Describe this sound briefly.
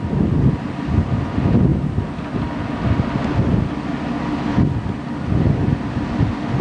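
Wind buffeting the microphone aboard a moving passenger ship, over the steady hum of the ship's engine.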